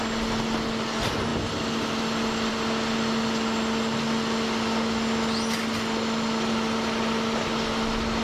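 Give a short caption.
A rear-loading garbage truck's diesel engine runs steadily at a low speed.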